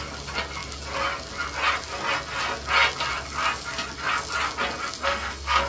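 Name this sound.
griddle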